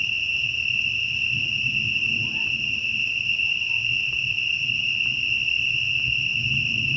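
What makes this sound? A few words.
cricket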